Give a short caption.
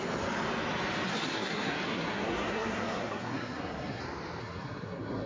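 Aircraft flying past.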